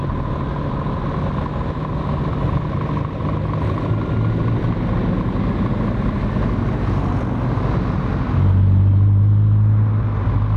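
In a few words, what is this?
truck horn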